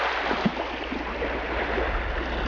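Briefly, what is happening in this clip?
Rushing water.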